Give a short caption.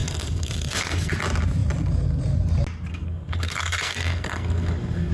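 Wooden toy knife cutting plastic toy vegetables held together with hook-and-loop fastener.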